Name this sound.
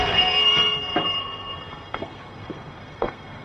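telephone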